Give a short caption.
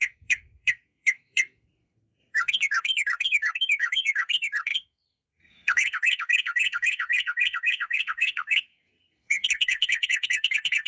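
A caged yellow-vented bulbul (trucukan) singing in full voice: a few short chirps.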